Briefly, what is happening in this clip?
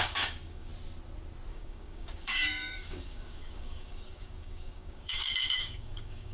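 Steel nuts, bolts and washers clinking and rattling as they are handled against the table's steel parts, in scattered bursts.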